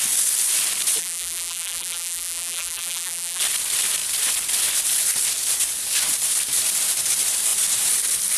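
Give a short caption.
Plastic-gloved hands rubbing a wet Karachay wool felt slipper blank against bubble wrap while fulling it: a continuous rustling and crinkling with small scattered clicks.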